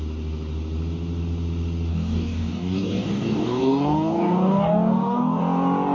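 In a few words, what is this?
car engine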